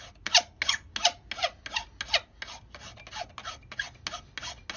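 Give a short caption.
Hand file rasping across the edge of a small metal plate clamped in a bench vise.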